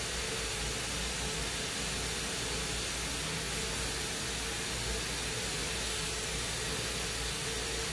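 Lampworking bench torch burning with a steady, even hiss.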